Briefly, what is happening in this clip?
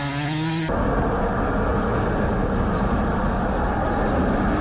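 A motorcycle engine revving.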